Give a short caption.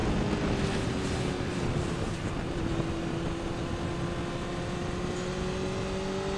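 Honda CBR600F4i's inline-four engine heard on board at part throttle, with wind rushing past.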